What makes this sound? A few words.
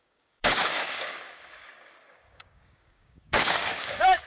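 rifle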